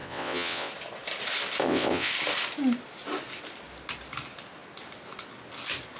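Small cardboard product carton being handled and pulled open by hand: rustling and scraping, followed by a few sharp clicks.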